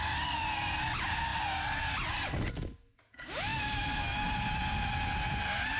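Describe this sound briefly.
Brushless motors and propellers of a Geprc Cinelog 35 ducted cinewhoop FPV drone whining, the pitch wavering as the throttle changes.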